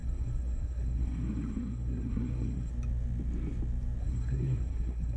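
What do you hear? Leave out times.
Steady low mechanical hum.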